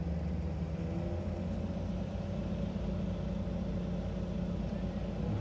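Kato mobile crane's diesel engine running steadily under load, heard from inside the cab, as the crane hoists a slung bundle of steel shoring props. The engine note rises slightly about one and a half seconds in and holds.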